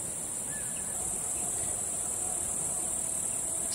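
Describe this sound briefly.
Insects in summer grass making a steady, faint high-pitched chirring.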